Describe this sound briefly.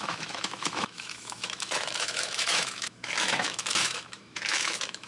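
Plastic food bags crinkling and rustling in irregular bursts as shredded cheese is poured from a bulk bag and packed into smaller bags.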